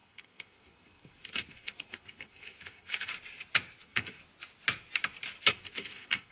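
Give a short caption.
Flat-blade screwdriver prying the plastic speaker grille off a 2004–2008 Ford F-150 door trim panel.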